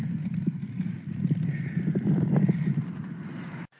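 Wind buffeting a handheld phone's microphone while riding a bicycle: a loud, dense, low rumble that cuts off abruptly near the end.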